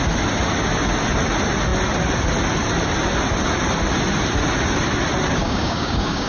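Waterfall rushing and splashing close by, a steady, loud wash of water noise, changing slightly in tone about five and a half seconds in.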